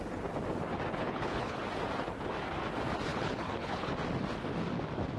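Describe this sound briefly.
Strong wind of about 25–30 knots buffeting the microphone in a steady rumbling roar, with choppy water rushing and splashing beneath it.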